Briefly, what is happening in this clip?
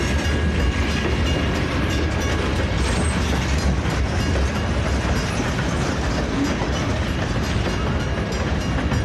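Freight train of tank cars rolling past close by: a loud, steady rumble and clatter of steel wheels on the rails, without a break.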